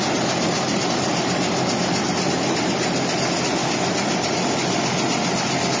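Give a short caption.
Vikas tractor-mounted compound (mini combine) harvester working in wheat: the tractor engine running steadily under load together with the machine's threshing and conveying mechanism, a loud, even mechanical noise.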